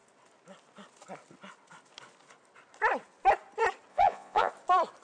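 Cocker spaniel at a wooden log: faint gnawing and scraping at first, then from about three seconds in a rapid run of loud, short, high barks, about three a second.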